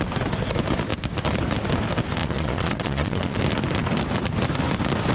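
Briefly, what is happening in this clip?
Aerial fireworks display: a dense, continuous barrage of shell bursts, with booms and sharp cracks following one another with no pause.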